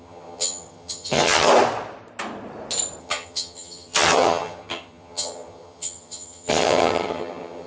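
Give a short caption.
Colt 1911 .45 ACP pistol firing a magazine of slow, aimed single shots.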